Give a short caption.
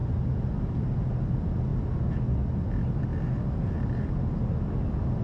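Steady engine and airflow noise inside the passenger cabin of an Embraer ERJ-145 regional jet, whose two Rolls-Royce AE 3007 turbofans sit at the tail, with a constant low hum underneath.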